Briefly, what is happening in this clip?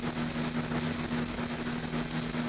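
Stick-welding arc burning on a 6013 rod, laying a bead on eighth-inch steel angle.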